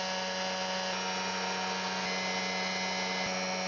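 Electric drill spinning an Eaton Roots-type supercharger at a steady speed to blow air through an intake manifold for a flow test. It gives a steady hum with a thin whine of several high tones over it.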